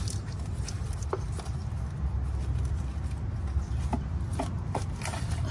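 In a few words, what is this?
ignition coil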